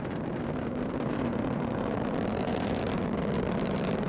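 Delta IV Heavy rocket's three RS-68 engines in flight: a steady rumble that grows slightly louder after about a second. The two strap-on boosters are at full thrust and the core booster is throttled down to partial thrust.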